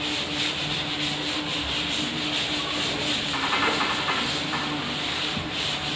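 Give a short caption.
A chalkboard eraser rubbing chalk off a chalkboard in rapid repeated strokes.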